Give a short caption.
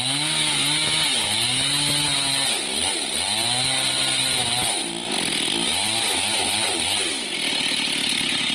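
Petrol chainsaw cutting into a solid trembesi (rain tree) slab.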